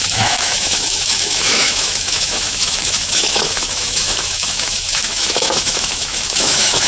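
Steady hiss of sleet and freezing rain coming down, with a few scattered crunches of footsteps on icy, crusted snow.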